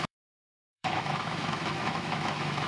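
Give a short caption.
Food processor running, its blade chopping shrimp, shallots and chilies into a paste, after a few clicks as the lid is fitted on the bowl.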